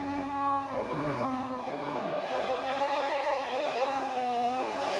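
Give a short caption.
Race car engines revving hard at high rpm. The pitch climbs and drops again several times as the cars change gear.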